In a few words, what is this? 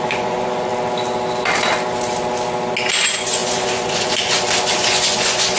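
pepper grinder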